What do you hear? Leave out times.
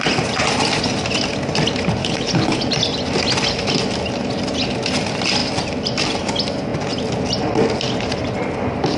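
Serama chicks pecking crumbled feed off newspaper: irregular light, crunchy taps.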